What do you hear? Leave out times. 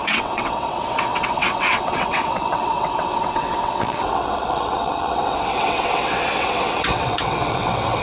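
Camp cooking sounds.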